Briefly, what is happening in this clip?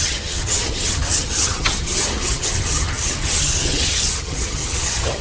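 Marker or chalk writing on a board.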